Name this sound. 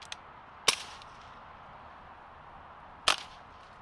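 air rifle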